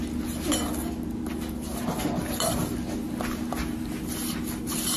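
Chopsticks stirring flour and water in a glass bowl, mixing it into a shaggy dough. Soft scraping with a few light clicks of the chopsticks against the glass.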